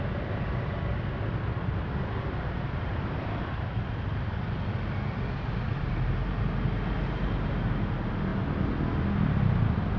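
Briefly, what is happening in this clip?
Steady low rumble of dense, slow-moving road traffic, with motor scooter and car engines close around.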